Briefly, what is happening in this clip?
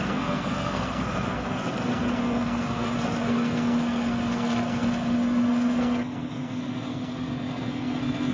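Large tractor and forage harvester engines running steadily during maize silage chopping, with a constant engine hum.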